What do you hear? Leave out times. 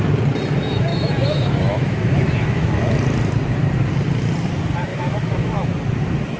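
Steady street traffic, mostly motorbikes running past.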